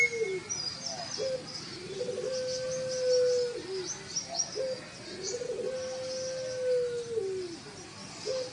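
Barbary (ringneck) dove of the Indonesian 'puter pelung' contest type cooing over and over. Each coo rises, holds a long even note, then falls away, and a short note follows; the cycle repeats about every three and a half seconds. Small birds chirp faintly and high in the background.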